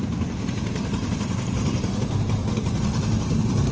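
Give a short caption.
Car driving slowly on a rough road, heard from inside the cabin: a steady low rumble of engine and tyres.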